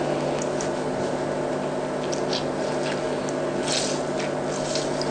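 Lemon half being squeezed by hand, with a few faint soft squishing sounds in the middle, over a steady low electrical hum.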